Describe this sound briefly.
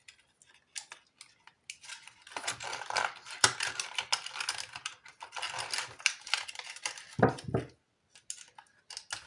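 Stiff PET bottle plastic crinkling and clicking as it is handled and fitted.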